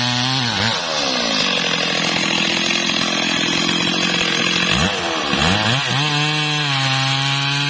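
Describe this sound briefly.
Stihl MS 382 two-stroke chainsaw running at high revs while sawing through mahogany wood. The engine note dips sharply and climbs back again many times, as the chain digs in under load or the throttle eases between cuts.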